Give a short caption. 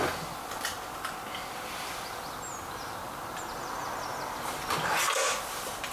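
Stoeger RX20 S2 Suppressor break-barrel air rifle being handled and fired at knockdown targets. A few faint clicks come early.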